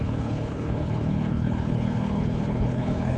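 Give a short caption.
KTM 1290 Super Adventure's V-twin engine running as the motorcycle is ridden.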